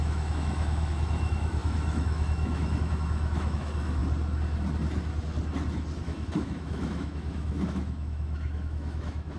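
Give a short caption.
CSX diesel-electric locomotives passing close by, their engines giving a steady low drone.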